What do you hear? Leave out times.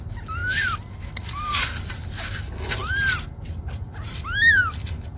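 Young kitten mewing repeatedly in distress while it is held to have its claws clipped.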